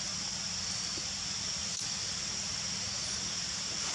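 Steady high-pitched buzz of insects in the forest, with a single sharp click about two seconds in.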